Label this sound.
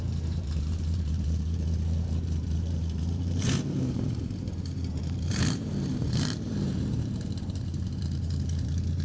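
truck engine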